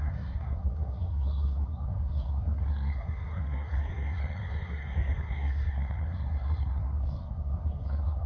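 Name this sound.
breathing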